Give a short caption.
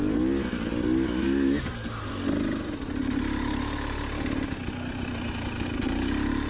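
KTM 300 XC two-stroke dirt bike engine being ridden, its revs rising and falling with the throttle.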